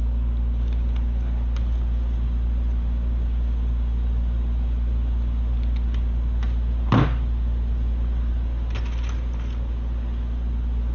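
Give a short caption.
A steady low hum throughout, with a few sharp clicks and snips of hand tools, about five, as wire is cut and stripped.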